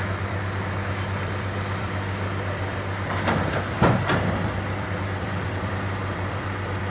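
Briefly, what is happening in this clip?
Heavy diesel engine of a John Deere 624K wheel loader running steadily as the loader works its way onto a flatbed truck.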